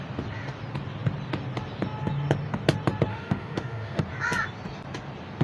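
Hands crumbling and rubbing dry gritty sand in a plastic tub, a rustling scrape with many small crackling clicks of grit. A single short animal call, likely a bird, sounds in the background about three-quarters of the way through.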